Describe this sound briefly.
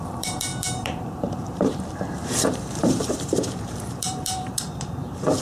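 Ratcheting heat-shrink connector crimper (Ancor 702010) clicking through its ratchet as it crimps a butt connector onto a wire.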